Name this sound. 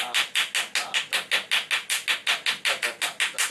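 hand clapping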